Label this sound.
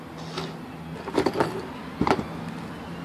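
siren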